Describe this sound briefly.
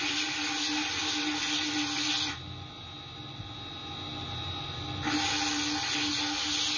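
Small motor spindle of a gemstone bead-making machine running with a steady hum while a bit grinds into a sapphire bead, giving a loud high, gritty hiss.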